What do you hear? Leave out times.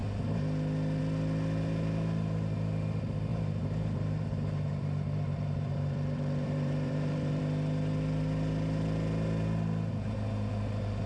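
Racing sidecar outfit's engine heard from on board at full race pace.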